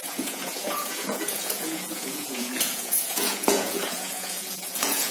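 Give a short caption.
A metal ladle scraping and clinking against a metal pot as half-cooked biryani rice is stirred and turned up from the bottom so it does not stick. The ladle gives irregular scrapes and knocks, several of them sharper than the rest.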